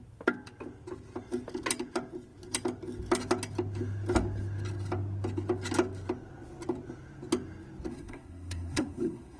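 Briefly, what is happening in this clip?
Repeated metal clicks and scrapes from a screwdriver prying at the rear drum-brake adjuster through the backing-plate slot of a 1949 Chevy 3100's Huck brakes. Under them runs a rubbing sound, the brake shoes dragging on the drum.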